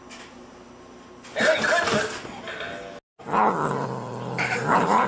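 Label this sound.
toy, cat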